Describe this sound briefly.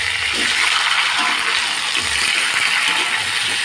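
Raw pieces of patin catfish sizzling in hot oil with fried spices as they go into the pan: a steady hiss.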